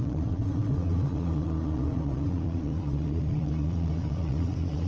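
Electric trolling motor humming steadily as it runs.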